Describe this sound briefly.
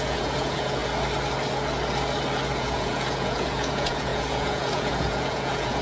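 Pork and shredded red cabbage frying in a pan over a gas flame, a steady sizzle, over a constant low hum.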